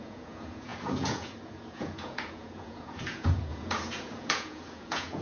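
Refrigerator door and contents being handled: scattered light knocks and clicks, with a dull thump a little under three and a half seconds in as a covered bowl is taken out.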